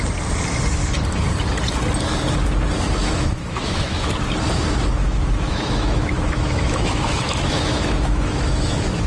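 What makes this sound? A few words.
wind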